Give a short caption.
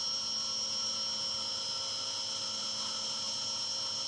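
Mini vertical machining centre's spindle whining steadily as an end mill cuts a 6061 aluminium part under flood coolant. The whine holds several level high tones over a steady noisy hiss.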